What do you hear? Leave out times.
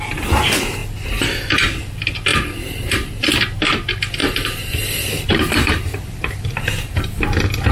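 Hand screwdriver driving a screw into the metal cross base of a floor fan, with many irregular clicks and taps of metal parts.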